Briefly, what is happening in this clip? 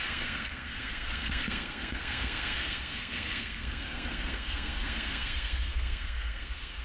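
Skis hissing and scraping over packed, groomed snow on a downhill run, the scraping swelling and fading over and over, with a steady rumble of wind on the microphone underneath.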